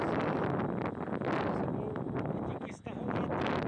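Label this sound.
wind noise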